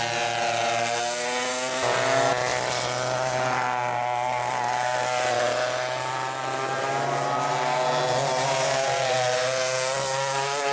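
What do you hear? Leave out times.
Engines of vintage racing go-karts running hard on track, several engine notes rising and falling in pitch as the karts accelerate and ease off through the corners.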